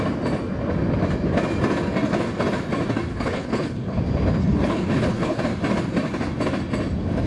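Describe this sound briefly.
Freight train of tank cars and covered hoppers rolling past, a steady, loud rumble and clatter of steel wheels on the rails.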